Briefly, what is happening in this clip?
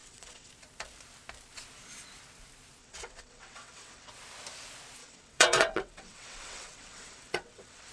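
Metal spatula scraping and tapping on an electric hot plate while a thick pancake sizzles on it and is turned over.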